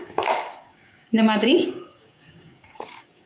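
A spoon knocking against a ceramic plate while stirring thick batter: one sharp clack just after the start, and a fainter knock a little past the middle.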